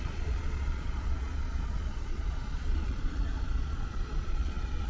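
Restored steam locomotive standing with steam up: a steady low rumble with a faint hiss.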